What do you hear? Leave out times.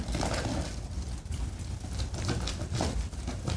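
Great Dane and ridgeback–Great Dane mix playing on ice-crusted snow: paws crunch and scrape on the icy crust in quick, irregular clicks.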